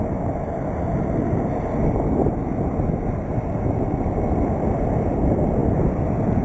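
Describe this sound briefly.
Steady wind rush on the camera microphone and tyre rumble from a BMX bike rolling over asphalt.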